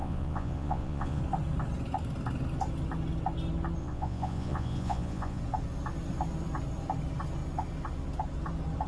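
Scania K360IB coach's diesel engine running at low revs under a steady rapid beeping of about three beeps a second, the coach's warning beeper sounding while it manoeuvres back and forth into a narrow lane.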